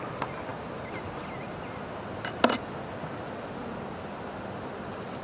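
Honeybees humming around an open hive, with wooden clicks as a frame is pried loose with a metal hive tool: a light click about half a second in and a sharp crack about two and a half seconds in.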